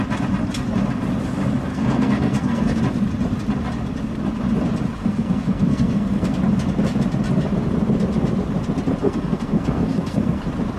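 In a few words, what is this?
diesel railcar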